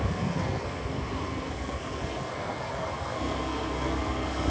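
A vehicle driving along a road: a steady low engine and road rumble with wind rushing over the microphone.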